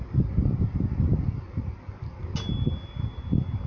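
An appliance's timer beep about two and a half seconds in, a steady high tone lasting just over a second, signalling that the food is done. Faint low rumbling runs underneath.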